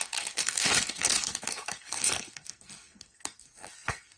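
Foil wrapper of a Pokémon card booster pack being torn open and crinkled: a dense crackle for about two and a half seconds, then a couple of short sharp clicks.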